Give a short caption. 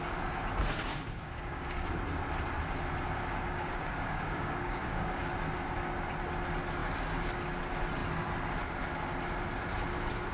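Cabin noise inside a moving vehicle: a steady mix of engine and tyre noise while driving, with a couple of brief knocks.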